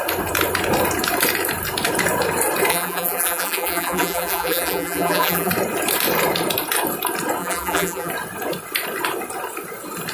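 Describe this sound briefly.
Heavy downpour: dense rain falling on pavement and splashing, full of sharp individual drop clicks, steady throughout.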